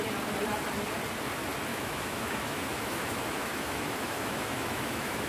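Heavy rain pouring steadily, an even dense hiss.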